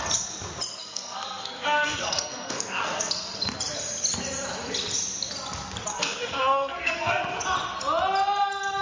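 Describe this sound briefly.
Basketball bouncing on a hardwood gym floor with players' voices calling out, all echoing in a large sports hall.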